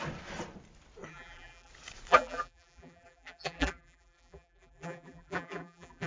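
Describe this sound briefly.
Aluminium diamond-plate truck toolbox being handled in a pickup bed: a series of thunks and knocks.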